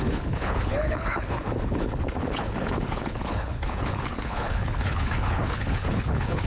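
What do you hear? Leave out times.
Downhill mountain bike clattering and rattling over rocks and roots at speed, a dense run of knocks and jolts over a steady low wind rumble on the helmet-mounted microphone. The rider breathes heavily throughout.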